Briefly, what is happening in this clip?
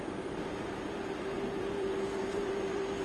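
Electric Intercity 2 train with its Class 146 locomotive at a station platform, giving a steady hum over a noisy background.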